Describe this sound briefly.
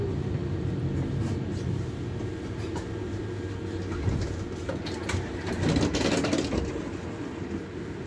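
Electric tram running.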